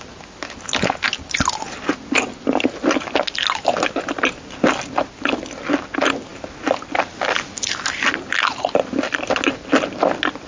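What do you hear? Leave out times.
Close-miked mouth chewing a mouthful of soft sweets, with many short wet clicks and smacks.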